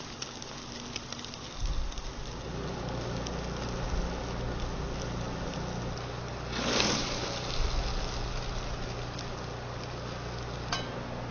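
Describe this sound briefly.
Charcoal-grilled chicken (dakgalbi) sizzling on a wire grate over glowing charcoal, with three brief, louder hisses spread through, over a steady low hum.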